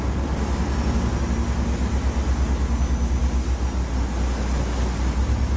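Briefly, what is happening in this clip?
Pilot boat running under power close alongside a ship's hull: a steady low engine rumble with water rushing past the hull.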